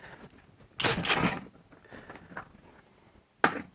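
Light handling noise: a click at the start, a short rustling scrape about a second in, and a sharp knock near the end.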